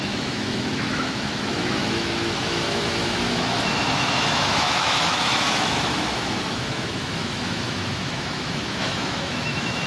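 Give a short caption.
Street traffic of motorcycles and minivans, their engines idling and revving up and down.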